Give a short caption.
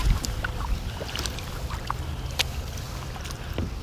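Sea kayak being paddled on flat calm water: small splashes, drips and ticks from the paddle blades and hull, scattered and irregular, over a steady low rumble.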